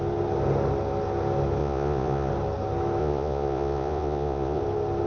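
Petrol dispenser pumping fuel through the nozzle into a motorcycle's tank: a steady pump hum with a few held tones over the hiss of flowing fuel.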